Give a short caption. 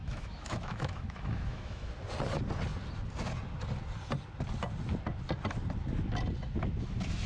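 Repeated knocks and clatters of things being handled and moved, over a steady low rumble.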